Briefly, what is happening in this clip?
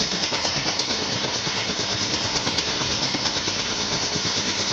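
Steady engine drone with a fast, regular pulse, swelling briefly a few times.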